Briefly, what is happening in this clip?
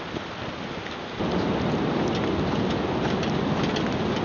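Steady rushing noise of running water, cut into sections.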